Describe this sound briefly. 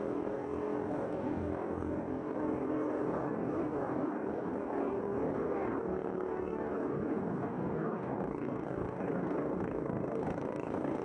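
Go-kart engine running hard under the driver, its pitch falling and climbing again several times as the kart slows and speeds up around the lap.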